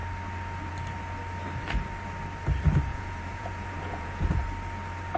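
A handful of computer keyboard key presses and mouse clicks as a search is typed, heard as scattered short clicks and soft knocks, the loudest cluster about three seconds in. Under them runs a steady low hum with a thin steady whine.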